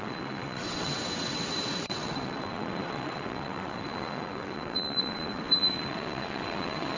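Air cooler's fan running with a steady rushing airflow noise. About two-thirds of the way in, its touch control panel gives two short high beeps, the first a little longer than the second.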